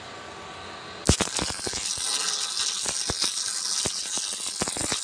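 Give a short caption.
Wire-feed welding arc crackling and sizzling while a stitch weld is run on steel plate.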